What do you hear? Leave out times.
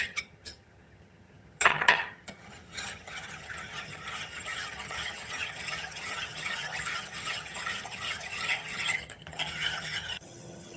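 A metal spoon clinking and scraping as it stirs milk, flour, sugar and egg yolk in a stainless steel pot.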